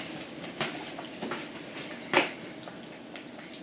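A cat licking at a lickable cat treat: a few faint, wet smacking clicks, the loudest about two and a half seconds in.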